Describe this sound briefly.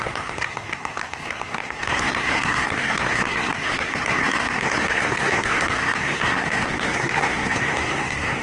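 Audience applauding, with single sharp claps standing out close to the microphones.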